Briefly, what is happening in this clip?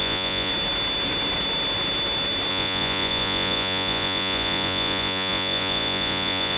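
Heavy machinery on an offshore platform running steadily and very loudly, with a constant high-pitched whine over the noise.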